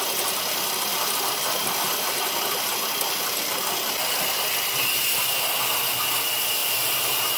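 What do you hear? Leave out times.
A scratch-built 3½-inch-gauge live steam model locomotive of Martin Evans's 'William' design running along the track, with a steady mechanical rattle.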